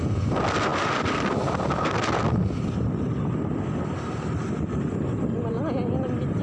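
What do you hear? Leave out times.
Motorcycle engine running steadily while riding, with wind noise on the microphone.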